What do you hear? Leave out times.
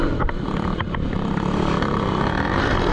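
Motocross dirt bike engines racing, revving up and dropping off again and again without a break.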